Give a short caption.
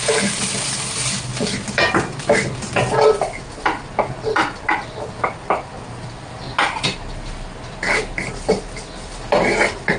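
Food frying in a stainless steel wok, with a cooking utensil clicking and scraping against the pan many times over a faint sizzle.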